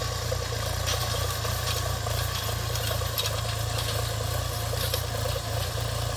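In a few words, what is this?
tractor engine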